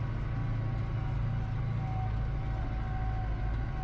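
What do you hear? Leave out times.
New Holland TD85 tractor's turbocharged diesel engine running steadily under load while pulling a disc harrow, heard from inside the cab. A low, even drone carries a steady turbo whine above it.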